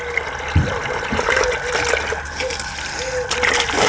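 Water from a garden hose pouring and splashing into a nearly full plastic basin, a steady trickling rush. Near the end it turns briefly louder and hissier as the hose is moved.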